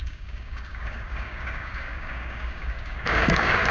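Scattered applause, a soft patter of clapping that swells and gets denser about three seconds in, over a steady low electrical hum.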